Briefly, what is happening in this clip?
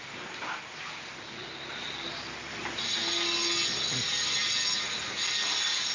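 A power tool running with a steady high-pitched whine and hiss.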